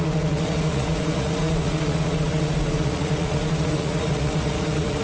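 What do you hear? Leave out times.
DJI Phantom quadcopter's four electric motors and propellers, heard from the GoPro mounted on it.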